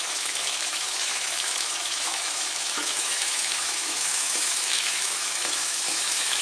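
Chopped tomatoes, capsicum and potato pieces sizzling in hot oil in a non-stick kadai, a steady frying hiss, with a few soft scrapes of a wooden spatula stirring them in the middle. It is the start of frying the vegetable base for pav bhaji.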